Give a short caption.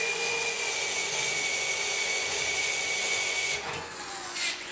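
Corded electric drill cutting a hole through lubricated aluminium tank sheet: a couple of short bursts.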